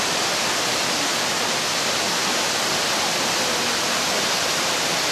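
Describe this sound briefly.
Water pouring down the Dzhur-Dzhur mountain waterfall: a loud, steady, even rush of noise that does not change.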